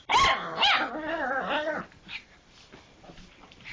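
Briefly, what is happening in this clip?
Small dog 'talking': a run of whiny vocal sounds that bend up and down in pitch.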